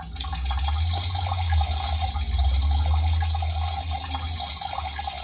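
Toy dishwasher running its wash cycle: its small pump spraying and splashing water inside the plastic tub, steady throughout, with a low hum that grows louder in the middle.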